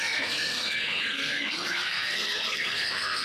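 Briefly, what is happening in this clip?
White-rumped shama singing nonstop: a rapid, densely packed run of varied phrases and mimicked calls of other birds (its isian fill repertoire).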